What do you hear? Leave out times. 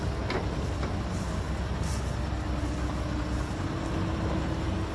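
Heavy diesel earthmoving machinery running steadily under a low rumble, with a thin whine that wavers up and down and scattered knocks.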